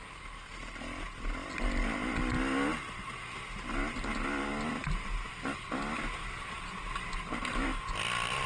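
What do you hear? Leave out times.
Dirt bike engine revving up and down under riding.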